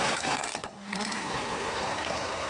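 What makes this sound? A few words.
car crushing toys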